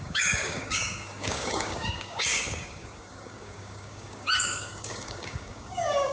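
Baby macaques giving short, high-pitched squeaks a second or two apart, with a falling whimper near the end.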